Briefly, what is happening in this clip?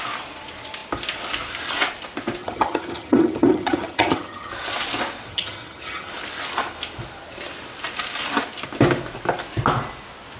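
Electric hand mixer running, its beaters whirring through thick cocoa cake batter in a plastic bowl.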